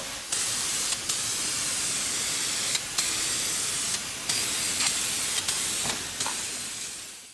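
DupliColor aerosol can spraying acrylic lacquer clear coat onto a painted alloy wheel, a steady hiss that fades out near the end.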